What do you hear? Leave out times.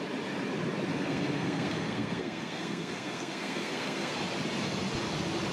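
Class 555.0 steam locomotive passing close by.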